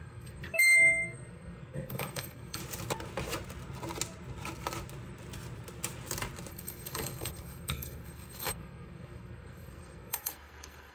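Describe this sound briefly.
A metal spoon stirring and clinking in a glass mixing bowl.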